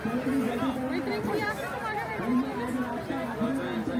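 Several children's voices chattering and calling out over one another, with no one voice clearly in front.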